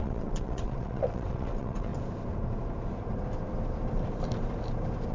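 Steady low rumble of a Ford pickup truck driving on a dirt farm track, heard from inside the cab, with a few faint clicks and rattles.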